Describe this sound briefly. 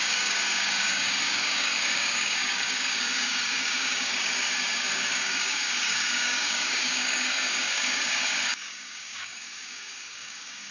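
Vacuum pump unit of a single-bucket milking machine running steadily with a whining motor hum.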